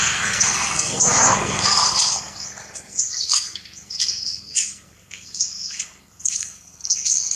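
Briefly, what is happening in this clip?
Small birds chirping.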